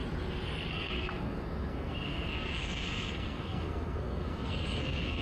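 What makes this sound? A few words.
concrete float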